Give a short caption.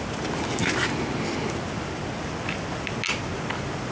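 Irregular sharp clicks and taps of small plastic parts being handled, a dozen or so spread out with quiet between them: the plastic housing of an LED inspection lamp being worked on and snapped closed.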